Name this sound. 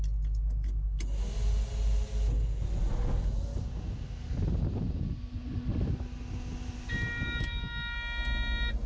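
motor grader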